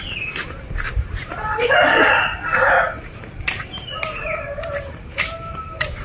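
A rooster crowing once, a call of about a second and a half near the middle, with faint short chirps and scattered clicks around it.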